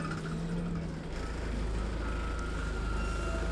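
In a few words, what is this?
bus engine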